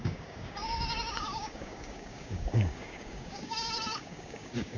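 Black goats bleating: two wavering, quavering bleats, one about half a second in and another about three and a half seconds in. Low thumps fall between them, the loudest just before the second bleat.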